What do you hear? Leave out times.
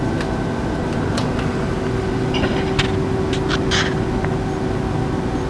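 Steady electrical hum with a faint whine over a fan-like hiss from the amplifier test bench, while the amplifier drives a 2-ohm dummy load during a certified power run.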